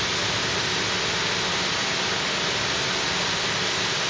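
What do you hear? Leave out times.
A steady rushing hiss at an even level with no distinct events, with faint wavering tones underneath.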